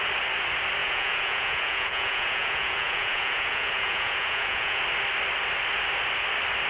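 Steady radio hiss on the aircraft's radio channel between transmissions: even static with a faint steady hum underneath.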